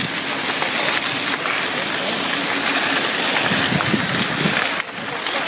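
Mountain bike riding fast down a dusty dirt trail: a steady rush of wind on the handlebar camera's microphone mixed with tyre noise on loose dirt, dipping briefly about four and a half seconds in.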